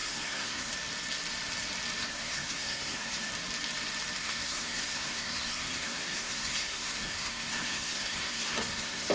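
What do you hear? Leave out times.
Ham, onions and peppers frying in skillets: a steady sizzle.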